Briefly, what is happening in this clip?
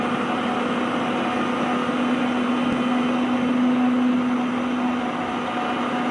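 Electric mixer grinder running steadily with a small steel chutney jar, grinding mint leaves with garlic, ginger and green chillies into a thick paste. A constant motor hum sits over a steady rushing whirr.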